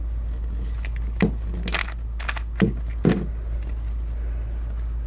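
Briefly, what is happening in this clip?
Stickerless Dayan Guhong 3x3 speed cube being turned by hand.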